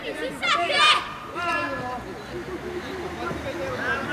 Different perspectives: II C - Torre D'arese, Italy - life in the village - II - perspective C
Just few meters away from (lazy) perspective IIB, kids training football (active), no sounds coming from the other prespectives, although very close